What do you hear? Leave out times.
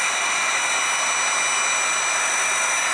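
Sumsour electric heat gun blowing air with a steady fan hiss and whine.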